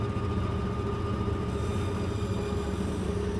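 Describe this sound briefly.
Vertical bandsaw running steadily, a motor hum under the noise of its blade cutting straight passes into plywood.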